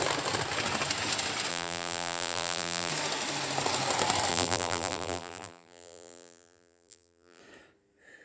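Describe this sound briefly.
Model railway trains running on the layout.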